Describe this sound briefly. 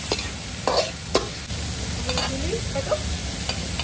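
Food sizzling in hot oil in a wok while a metal spatula stirs it, scraping and clinking against the wok. The clinks come irregularly throughout.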